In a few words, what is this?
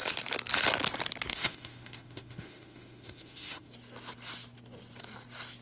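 card pack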